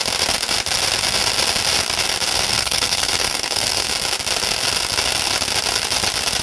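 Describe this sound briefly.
Red Apple P3104 Fire Fighter firework fountain spraying sparks: a steady, dense hiss laced with fast crackling.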